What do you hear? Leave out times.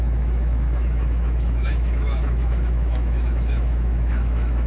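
Steady low rumble filling a motorhome's cabin.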